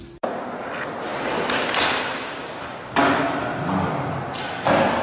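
Skateboard wheels rolling on a smooth concrete floor, then the board popping onto a metal flat rail and grinding along it about two and a half seconds in. A sharp slap about four and a half seconds in is the board landing back on the floor.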